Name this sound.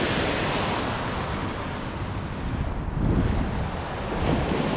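waves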